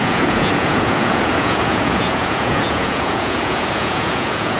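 Surf washing onto a sandy beach: a steady rushing wash of breaking waves.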